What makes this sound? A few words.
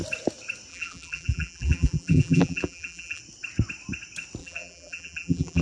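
parakeet chicks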